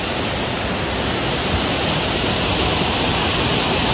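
The Beas River in high flood: a silt-laden torrent rushing past close by, a steady, unbroken roar of water.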